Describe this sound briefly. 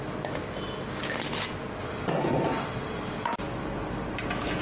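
Metal kitchen utensils clinking and knocking against steel plates and pans in a busy kitchen, a few sharp clacks standing out over a steady background hiss.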